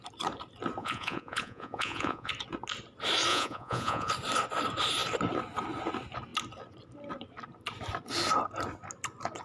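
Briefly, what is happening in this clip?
People chewing and biting chicken with rice, with many short, irregular crunches and clicks.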